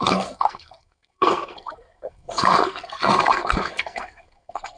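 Shallow muddy water sloshing and splashing in irregular bursts as hands grope through the mud for fish.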